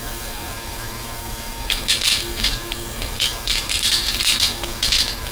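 Pyraminx puzzle being turned rapidly by hand: a quick, irregular run of plastic clicks and clacks as its pieces snap round, starting about one and a half seconds in.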